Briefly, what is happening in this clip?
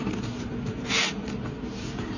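Ballpoint pen scratching on paper in short strokes as marks are made on a test sheet.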